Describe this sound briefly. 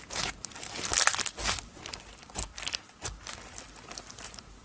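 Orange glitter slime packed with clear beads being squeezed, stretched and pressed by hand, giving irregular crackling and crunching.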